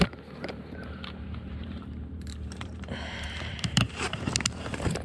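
Scuffing and scattered sharp knocks on a rocky riverbank, a cluster of them about three and a half seconds in, over a steady low hum.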